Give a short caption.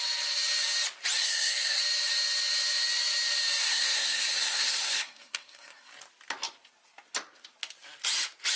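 DeWalt DCD780M2 18V cordless drill-driver driving a long screw into a wooden block. Its motor gives a steady whine in two short bursts.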